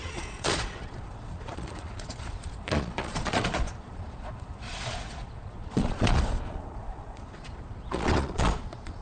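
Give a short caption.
A series of separate thunks, clicks and door shuts as snowboard gear is stowed in a pickup truck camper.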